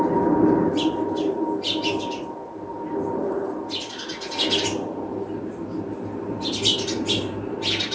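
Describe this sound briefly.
House sparrows chattering: several bursts of rapid, high chirps with short gaps between them, over a steady low background hum.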